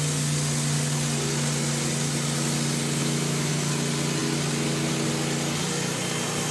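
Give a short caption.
Wood-Mizer LX55 portable bandsaw mill running, its engine under load with the band blade cutting through a rotten pine log.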